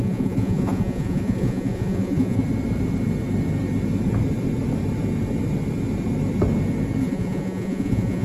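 A steady low mechanical drone, with a few faint knocks about half a second in, midway and near six and a half seconds in.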